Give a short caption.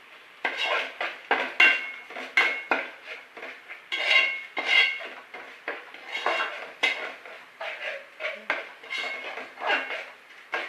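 Long-handled steel spoon scraping and clinking against a metal pot while stirring thick tomato masala, in quick repeated strokes that set the pot ringing. After two light taps.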